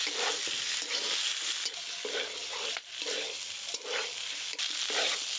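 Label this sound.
stir-frying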